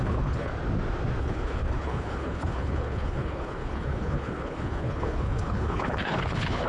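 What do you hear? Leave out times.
Honda 125 motorcycle's single-cylinder engine running as it rides a rough track, under an uneven rumble of wind on the microphone, with a few brief knocks.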